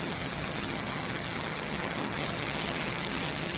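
Steady, loud rush of white water from a river rapid in high water, close around a kayak running it.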